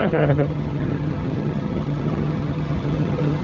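Honda CBR650R inline-four engine running steadily while riding, under a steady rush of road and wind noise.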